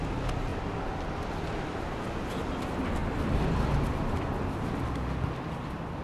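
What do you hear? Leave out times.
City street ambience: a steady rumble of traffic.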